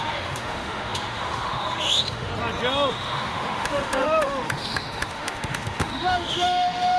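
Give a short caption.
Busy volleyball hall: balls bouncing and being struck on the surrounding courts as many sharp knocks, with sneakers squeaking briefly on the court floor and voices chattering, all echoing in a large hall.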